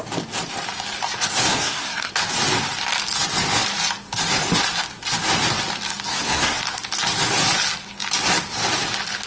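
Coarse bath salts, pink Himalayan among them, being stirred by hand in a plastic tub: a faint, continuous gritty rustling and crunching of the crystals, with a few brief pauses.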